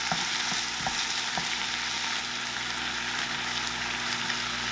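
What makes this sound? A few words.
chopping, frying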